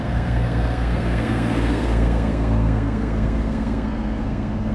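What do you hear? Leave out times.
A motor engine running steadily.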